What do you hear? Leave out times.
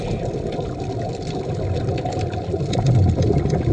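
Scuba diver breathing through a regulator underwater: a short hiss on each breath in.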